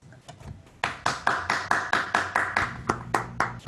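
One person clapping steadily, about four claps a second. The claps start about a second in and thin out near the end, as applause at the end of a talk.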